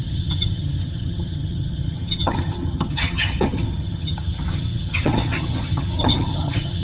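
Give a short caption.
Tennis rally on an outdoor hard court.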